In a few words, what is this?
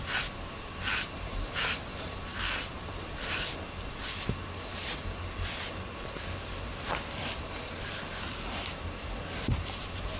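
pet brush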